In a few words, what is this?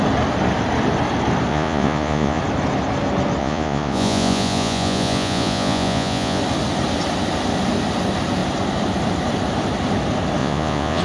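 diesel locomotive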